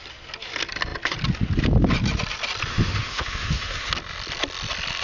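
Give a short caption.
Landing gear being cut and torn out of a foam RC airplane: a run of sharp cracking, snapping and crunching.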